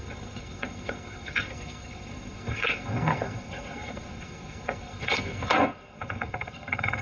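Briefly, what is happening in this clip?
Metal clicks, clinks and short rattles from the hand-crank grinder's gear housing and the tools working on it as its loose gearing is tightened.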